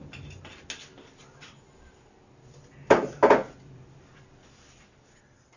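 Two sharp knocks of kitchenware set down on a hard kitchen counter, about a third of a second apart, a little over three seconds in, after a lighter knock about a second in.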